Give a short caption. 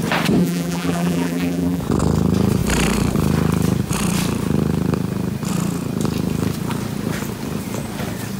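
Domestic cat purring steadily, heard up close.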